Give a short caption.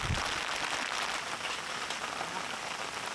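Steady rain falling, many separate drops ticking through a continuous hiss.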